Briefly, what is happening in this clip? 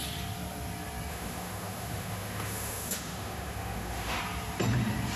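Thermoforming machine with in-line trim press cycling automatically.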